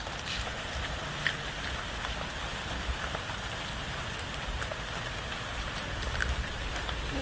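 Cats chewing and crunching raw fish, a steady crackle of small wet ticks and clicks.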